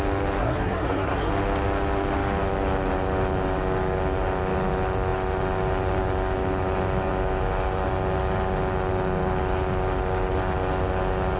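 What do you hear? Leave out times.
Aerolite 103 ultralight's two-stroke engine and pusher propeller running steadily, over a heavy low rumble.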